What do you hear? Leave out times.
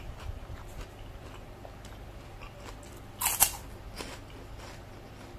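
Crisp fried cracker being bitten and chewed by hand-fed mouthfuls: four loud crunches spread through the stretch, with softer chewing clicks and crackles between them.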